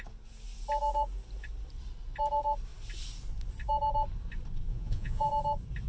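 Tesla Model 3's trunk-open warning chime beeping five times, a short tone every second and a half, because the car is being driven with the trunk ajar. Under it is the low rumble of the car rolling slowly.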